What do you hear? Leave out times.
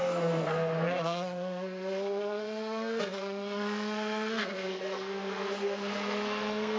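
World Rally Cars on a tarmac stage at full throttle.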